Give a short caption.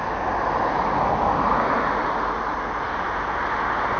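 Approaching KiwiRail DC-class diesel-electric locomotive heard from a distance: a low engine drone under a steady wash of outdoor noise that swells and eases.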